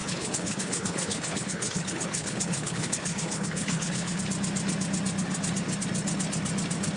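Engine of a 1918 R & P steel-wheeled tractor running steadily at an even, unchanging speed, with a fast regular beat of firing pulses.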